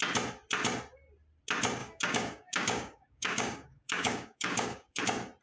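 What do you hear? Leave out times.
Pneumatic upholstery staple gun firing staples through fabric into a wooden chair seat.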